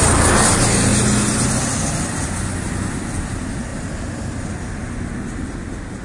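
A car passing on the street: engine hum and tyre noise, loudest about half a second in, then fading away into a faint steady hiss.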